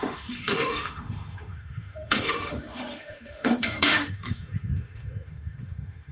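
A steel ladle scraping and knocking against a metal cooking pan as raw chicken pieces are stirred, with a few sharper clanks, the loudest about two seconds in.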